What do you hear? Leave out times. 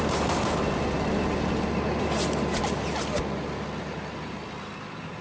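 Heavy gunfire: many shots in quick automatic bursts that overlap one another.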